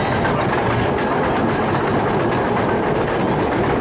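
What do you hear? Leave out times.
Miniature railway carriage rolling along its narrow-gauge track, heard from on board: a steady rumble of wheels on rail with light clicks over the rail joints.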